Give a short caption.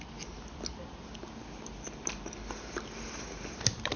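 Cooked lobster shell cracked and pulled apart by hand, with many sharp crackling snaps, along with close-up chewing.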